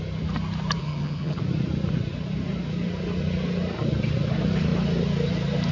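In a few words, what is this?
vehicle engine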